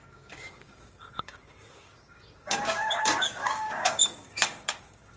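Chickens calling in a loud burst lasting about two seconds, starting about two and a half seconds in, with a few sharp clicks among the calls.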